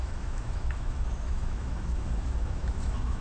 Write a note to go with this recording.
Trinity college, A lovely nice place, after the rain....and summer graduating. The tourists are gone, maybe a few students are still here. Recording devices : Sound device mix pre 6 + 2 primo EM172 AB 30 cm setup.